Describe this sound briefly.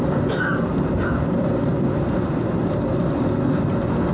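Onboard running noise of a SuperVia series-500 electric commuter train under way, a steady dense rumble.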